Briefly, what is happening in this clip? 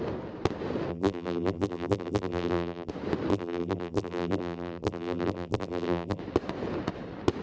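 Fireworks display: a continuous, rapid barrage of bangs and crackling from bursting shells.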